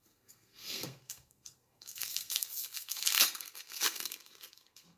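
Foil wrapper of a Magic: The Gathering booster pack crinkling as it is pulled open, in a run of crackles from about two to four seconds in, with a shorter rustle about a second in.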